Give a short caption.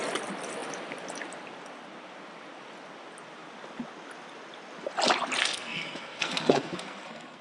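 Steady rush of shallow river current over riffles around a kayak, with a kayak paddle splashing and dipping in a loose run of strokes.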